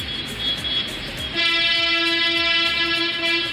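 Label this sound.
horn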